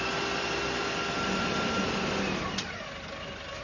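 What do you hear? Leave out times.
Engine of an AS-1.8 self-loading concrete mixer truck running.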